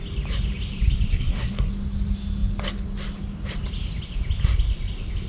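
Baitcasting reel being cranked steadily to retrieve a glide bait, over a steady low hum, with scattered short clicks.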